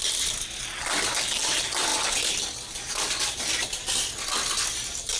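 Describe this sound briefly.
Hot Wheels Mad Splash die-cast car rolling along gravity-powered orange plastic track and through kicker loops.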